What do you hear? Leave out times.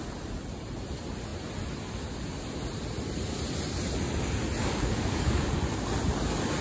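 Ocean surf breaking and washing against a rock jetty, with wind buffeting the microphone.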